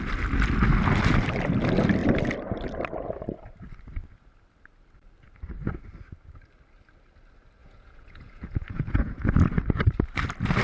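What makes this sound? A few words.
sea water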